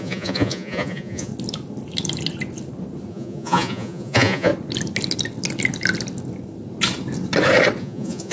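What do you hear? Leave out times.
Raw goat meat being handled in a basin of water: small splashes, drips and knocks at irregular intervals.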